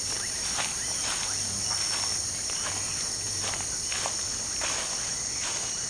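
A steady, high-pitched chorus of insects, with light footsteps rustling through dry cut grass about every half second.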